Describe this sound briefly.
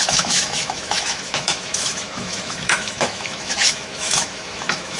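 Metal spoon stirring chicken pieces through a wet egg-and-starch batter in a stainless steel bowl, with irregular clinks and scrapes against the bowl.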